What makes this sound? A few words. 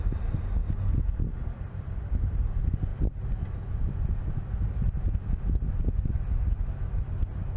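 boat engine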